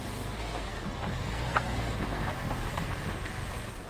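A small car's engine running as the car drives slowly off over a wet dirt track, a steady low hum with tyre and road noise.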